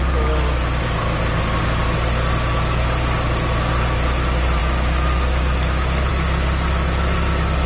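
Car engine idling steadily, with a constant low hum that does not change pitch.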